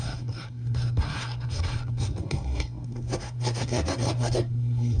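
Pencil scratching on paper in many short strokes, faint, over a steady low hum.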